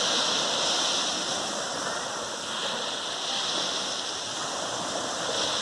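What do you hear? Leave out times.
Small waves breaking and washing up on a beach.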